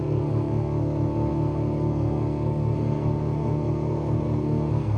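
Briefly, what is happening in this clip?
Outboard motor running steadily at high throttle, pushing a small fishing boat at speed, with water rushing past the hull.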